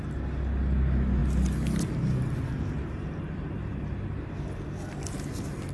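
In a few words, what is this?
background rumble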